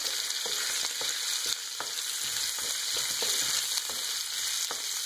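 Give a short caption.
Onions, lemongrass, ginger and kaffir lime leaves sizzling in hot oil in a frying pan, stirred with a wooden spatula that gives small scrapes and taps against the pan.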